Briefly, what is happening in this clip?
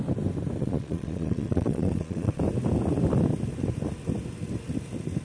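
Wind buffeting the microphone, heard as a dense, gusty low rumble with rapid irregular thumps, over the low running noise of a vehicle.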